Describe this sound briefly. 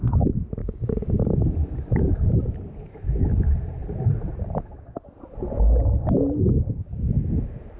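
Water sloshing and splashing around a handheld action camera at the sea's surface.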